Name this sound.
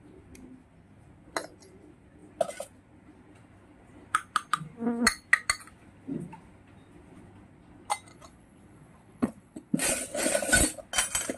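toy utensils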